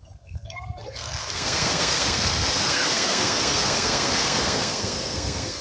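A small wave breaking and washing up the sand right at the microphone: a rushing hiss of surf that swells in about a second in, holds loudest for a couple of seconds, then ebbs away near the end. Wind buffets the microphone underneath.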